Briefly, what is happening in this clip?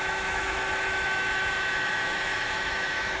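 Hot-air curl dryer (Louvredo Fukugen curl dryer) running steadily, a rush of air with a steady high motor whine over it.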